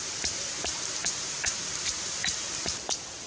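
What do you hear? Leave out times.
Stone pestle pounding red chillies in a stone mortar.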